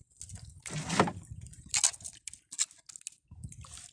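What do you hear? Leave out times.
Water splashing and dripping as a wet fishing handline is hauled in hand over hand, in irregular bursts with a few short pauses.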